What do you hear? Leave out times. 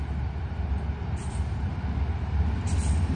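GMU-30 diesel-electric locomotive approaching at full throttle.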